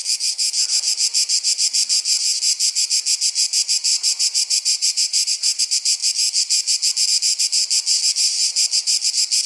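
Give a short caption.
Summer insect chorus.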